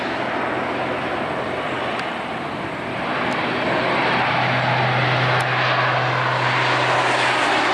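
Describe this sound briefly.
Four turboprop engines of a Lockheed Martin C-130J Hercules with six-bladed propellers, droning as the aircraft flies low overhead.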